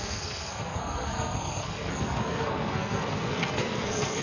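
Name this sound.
passenger train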